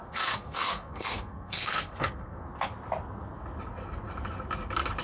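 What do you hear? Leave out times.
Large ratchet with a hex bit loosening the Allen bolts inside an oil pan.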